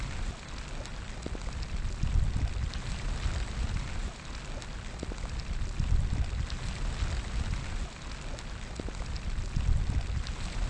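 Steady rain falling, with scattered drops ticking sharply, and low rumbling gusts of wind that swell and fade about every four seconds.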